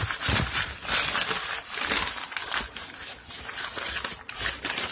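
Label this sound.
frying fish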